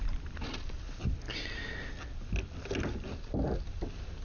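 A few separate knocks and bumps on a paddleboard, about four over the span of a few seconds, over light background noise.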